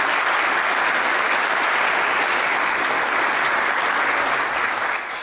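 Audience applauding steadily at the close of a speech.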